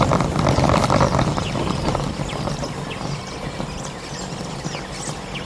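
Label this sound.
knocking and beeping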